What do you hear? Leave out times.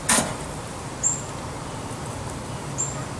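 A four-eyed opossum shifting in cloth bedding inside a foam nest box: faint rustling and scratching.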